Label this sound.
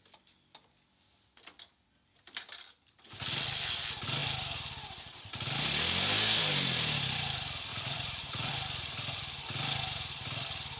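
motorcycle engine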